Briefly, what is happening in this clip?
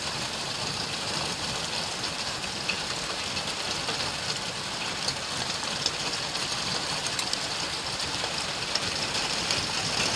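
Heavy rain mixed with hail pelting pavement and ground.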